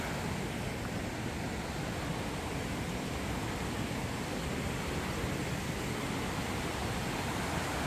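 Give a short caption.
A creek rushing over rocks in small cascades: a steady, even rush of water.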